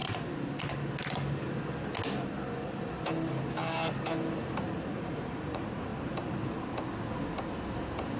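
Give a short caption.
Typing on an IBM PC Convertible's keyboard: two quick runs of key clicks as a DOS command is entered.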